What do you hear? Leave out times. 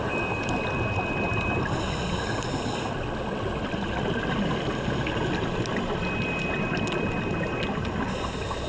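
Underwater sound picked up by a camera in a dive housing: a steady muffled rush.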